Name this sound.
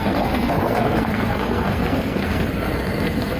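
tram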